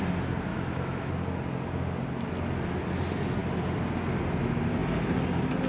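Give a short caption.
Nova Bus RTS-06 city bus with a Detroit Diesel Series 50 inline-four diesel running as it drives past and pulls away.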